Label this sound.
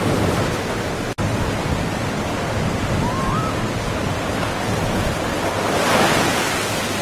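ocean waves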